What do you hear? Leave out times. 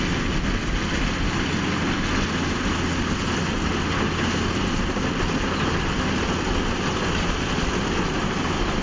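Kubota DC-105X combine harvester running steadily, its diesel engine giving a constant low drone.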